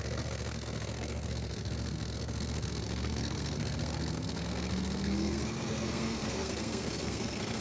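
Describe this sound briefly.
Supercharged V8 Pro Mod drag car engines running loudly.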